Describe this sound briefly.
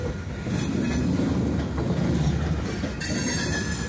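Norfolk Southern freight train's covered hopper cars rolling past: a steady rumble of steel wheels on rail.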